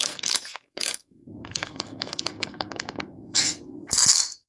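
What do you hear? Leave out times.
Thin plastic snack packets crinkling in irregular bursts as they are handled and shuffled together.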